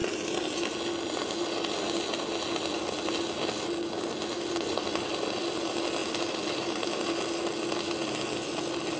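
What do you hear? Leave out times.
Stick-welding arc from an Arc200 welder burning a 3.2 mm electrode at about 140 amps: a steady, even crackling sizzle with a low hum under it.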